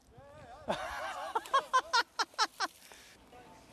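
A man's voice: a short 'ja', then a run of quick, evenly spaced syllables, about five a second, that fades into a quieter stretch near the end.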